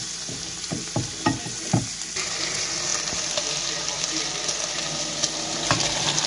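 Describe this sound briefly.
Potatoes frying in oil in a nonstick pan, sizzling.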